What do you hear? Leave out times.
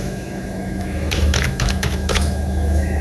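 Computer keyboard being typed on slowly: a dozen or so separate keystroke clicks with uneven pauses between them.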